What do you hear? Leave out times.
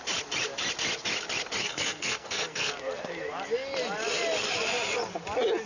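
RC rock crawler's small electric motor and drivetrain running as it crawls over boulders.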